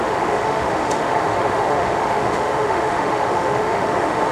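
Steady low background hum and hiss, with two faint light clicks, about a second in and again about two and a half seconds in.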